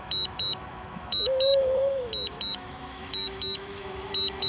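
Short high-pitched beeps in pairs, about one pair a second, from the DJI Mavic Air's remote controller, warning that the drone is returning home and landing. A brief wavering tone sounds about one and a half seconds in.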